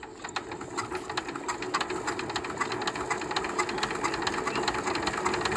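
Power tiller's single-cylinder diesel engine being hand-cranked, turning over without yet firing: a rapid, even mechanical clicking that grows steadily louder.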